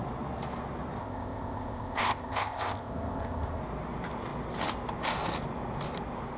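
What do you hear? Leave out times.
Rooftop air-conditioning unit running with a steady low hum, broken by a few sharp clicks and knocks from its service panel being opened.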